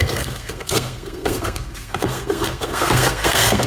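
Cardboard toy box being opened and handled: irregular scrapes, light knocks and rustling of the cardboard flaps and lid.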